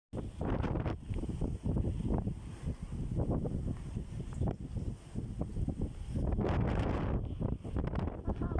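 Strong tropical-cyclone wind buffeting the microphone in uneven gusts, the heaviest gust about six and a half seconds in.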